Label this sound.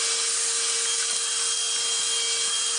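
vacuum cleaner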